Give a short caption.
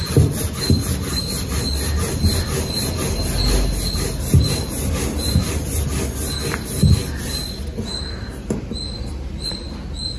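Wooden rolling pin rolling out wheat paratha dough on a wooden table: a low rolling rumble with several dull knocks as the pin bumps the tabletop.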